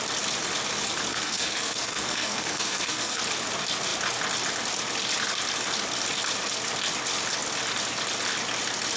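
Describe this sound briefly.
Steady rain falling.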